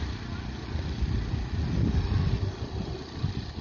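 Outdoor background noise in an open park: a steady low rumble with nothing standing out.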